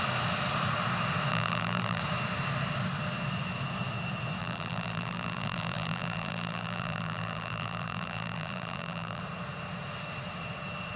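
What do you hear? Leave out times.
Turbofan jet engines of an FDA Embraer regional jet running with a steady high whine over engine rush.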